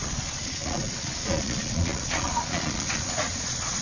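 LMS 'Jinty' 0-6-0 tank steam locomotive standing in steam, giving a steady hiss of escaping steam over a low rumble, with a few faint clicks about halfway through.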